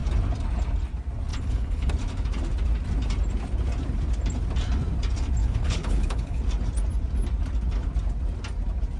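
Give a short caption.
Inside the cab of a vintage International Scout jolting along a rough dirt trail: a low engine and drivetrain rumble under constant, irregular rattling and clanking of the body and loose gear.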